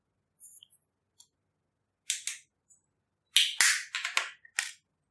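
Sharp clicks and cracking taps of a plastic eyeshadow compact as the pressed red eyeshadow is broken out of it. There are two about halfway through, then a quick run of about five near the end.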